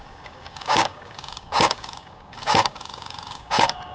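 Airsoft electric gun, fitted with an upgraded M120 spring and high-torque motor, firing four single semi-automatic shots about a second apart, each a sharp crack.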